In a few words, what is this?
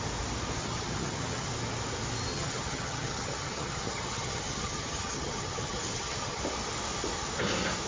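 steam locomotive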